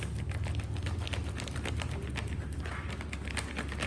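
Rapid, irregular light clicks and taps of hands and utensils working with flour in a bowl, over a low steady hum.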